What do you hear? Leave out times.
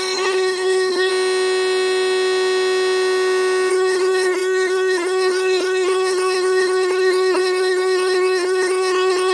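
A rotary multitool's motor spins a small grinding stone freely with a steady high whine.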